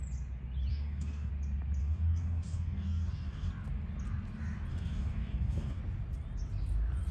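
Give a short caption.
Small birds chirping: many short, high calls that slide downward in pitch, over a steady low rumble.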